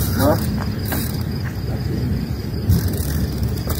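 Crickets chirping steadily, a faint high-pitched drone.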